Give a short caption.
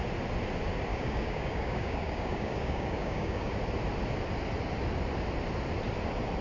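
Steady rush of turbulent tailwater churning below a dam.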